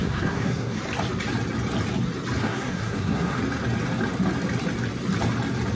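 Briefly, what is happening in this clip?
Steady spray of water from a handheld shower head in a bathtub, running over a Shih Tzu being rinsed, with a few brief knocks and splashes.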